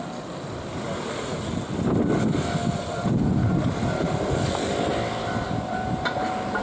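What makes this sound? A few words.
train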